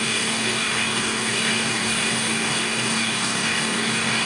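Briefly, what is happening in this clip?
Sandvik tunnelling drill jumbo running, its hydraulic rock drill boring holes for SN rockbolts: a loud, dense, even machine noise.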